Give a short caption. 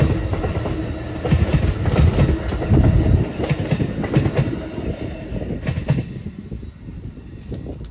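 Amtrak passenger train led by an ACS-64 electric locomotive passing close by.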